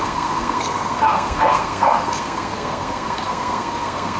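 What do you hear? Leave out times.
Basset hound snuffling and sniffing with her nose in the snow, in three short clusters of sniffs, over a steady faint hum.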